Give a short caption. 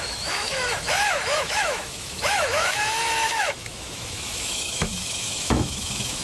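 Cordless drill driving a screw into a small rear camera's mounting bracket in short trigger pulses, its motor whine rising and falling several times as the screw is tightened.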